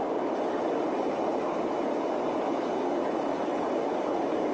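Aquarium water bubbling and rushing: a steady, even bubbling hiss that does not change.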